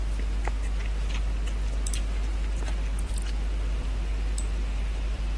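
A few faint, scattered computer mouse clicks over a steady low hum.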